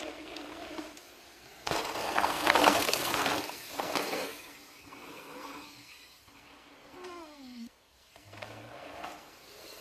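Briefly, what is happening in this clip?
Downhill mountain bike's knobbly tyres rolling and skidding on a dirt flow trail, coming in loud rushes as the rider passes.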